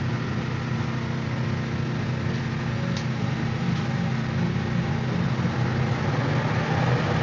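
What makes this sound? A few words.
extractor fan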